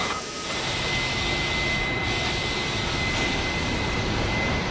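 New York City subway train running: a steady rumble with a faint, steady high whine.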